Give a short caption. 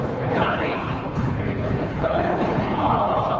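Basketball bouncing on a gym floor during a game: scattered sharp knocks of the ball among the overlapping voices of players and spectators calling out.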